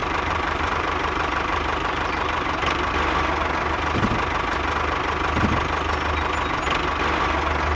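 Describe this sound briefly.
Train horn: two short blasts.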